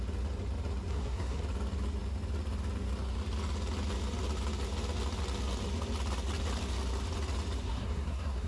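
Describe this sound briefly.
Big-block Chevrolet 468 cubic-inch V8 in a V-drive Sanger hot boat, idling steadily with a loud, deep drone.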